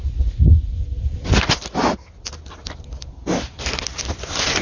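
Grass rustling and crunching right at the microphone, with a few sharp knocks, the loudest about one and a half seconds in, as a mini potbelly pig roots about next to the camera.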